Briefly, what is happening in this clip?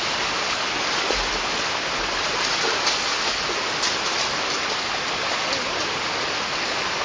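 Shallow stream running steadily, with water splashed and scooped by hand.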